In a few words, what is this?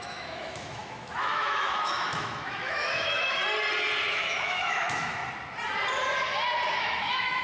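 volleyball game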